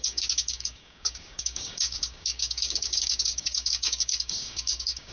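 Fast typing on a computer keyboard: quick runs of keystrokes with a short pause about half a second in and another near the end.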